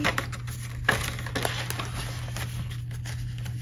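Paper banknotes rustling and sliding into a clear plastic envelope in a ring binder, with a few soft crinkles and clicks in the first couple of seconds, then quieter handling.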